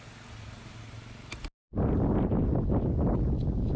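Chips deep-frying in a pan of hot oil with a steady sizzle. After a brief cut-out a little under two seconds in, loud wind buffets the microphone.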